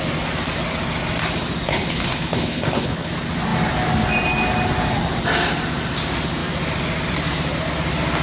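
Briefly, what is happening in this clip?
High-speed servo-motor single-needle quilting machine running, its sewing head stitching through the quilt as it travels: a steady mechanical hum.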